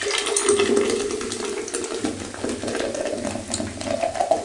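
Soda water poured from a plastic bottle into a plastic jug of mint-lemon syrup, splashing and fizzing hard as the carbonation foams up. The pour is loudest in the first second or so and then eases off into steady fizzing.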